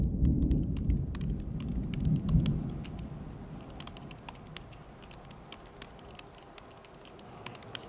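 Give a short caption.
Long manicured fingernails typing on a laptop keyboard: quick, irregular clicks and clacks of nails and keys.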